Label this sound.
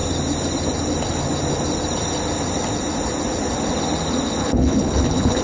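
fireworks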